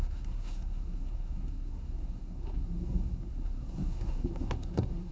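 Steady low rumble of a car idling, heard from inside the cabin, with a few light clicks and rustles of handling in the second half.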